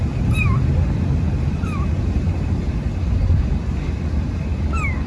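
Young kitten mewing three times, short high calls that each slide down in pitch, as a stray kitten calls for its mother cat.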